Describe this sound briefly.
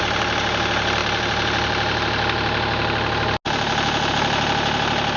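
Engine of a Vermeer LM42 compact trencher/backhoe running steadily.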